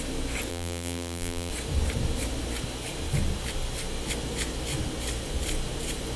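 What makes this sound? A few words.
bicycle hub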